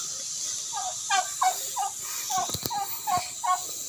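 A quick run of about eight short animal calls, each bending in pitch, a few tenths of a second apart, with a couple of sharp knocks among them.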